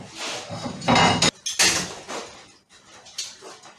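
Stainless steel pans being moved and set down on a gas hob's cast-iron pan supports: two loud metal clanks between about one and two seconds in, then lighter clatter.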